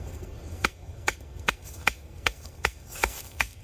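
Wooden baton knocking on the spine of a kukri to drive the blade through a piece of firewood. Sharp knocks start about a second in and come about two and a half times a second, nine in all.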